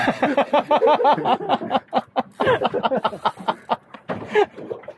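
A man talking quickly in Korean, loud and close.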